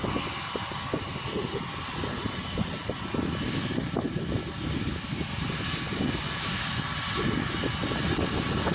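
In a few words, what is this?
jet engine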